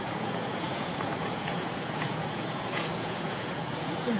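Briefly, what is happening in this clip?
Steady chorus of insects: a continuous high-pitched drone with a thin, unbroken whine above it.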